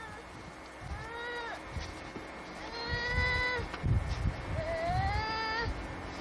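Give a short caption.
A small child's drawn-out whining cries, about five of them, some arching and some rising in pitch.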